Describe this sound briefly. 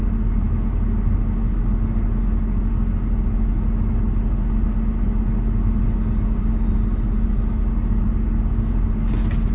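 Steady low hum with a few steady tones from a Tesla's cabin climate system running in Dog Mode.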